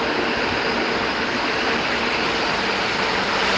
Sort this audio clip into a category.
Sound effects > Vehicles